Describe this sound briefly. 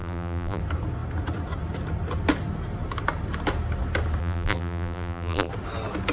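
Irregular hard plastic clicks and taps from handling an RC truck's transmitter and fiddling with the battery pack and compartment on the truck's underside.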